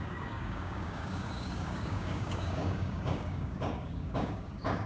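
Static hiss from a Hanrongda HRD-737 portable receiver's speaker as it is tuned across the VHF band between about 154 and 156 MHz, with several short bursts of noise in the second half.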